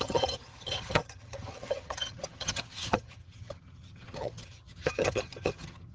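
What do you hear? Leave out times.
Camp gear being handled and packed: nylon stuff sacks and fabric rustling and rubbing, with light clinks and scrapes of metal cookware and fittings.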